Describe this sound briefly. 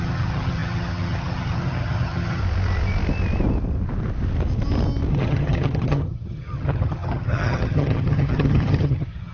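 Single-engine propeller plane's piston engine idling with the propeller turning: a steady low drone.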